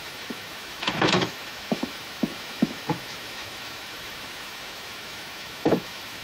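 Soft knocks and thumps of a door and footsteps over a faint hiss on an old film soundtrack: a louder clatter about half a second in, a few light steps, and a single thump near the end.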